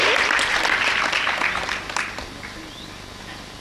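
Audience clapping, starting loud as the talk pauses and thinning out over about two seconds until only a faint background remains.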